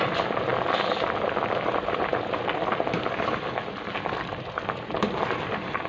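Thin coconut milk with cassava pieces and pandan leaves boiling in an aluminium pot: a steady bubbling, fizzing and crackling.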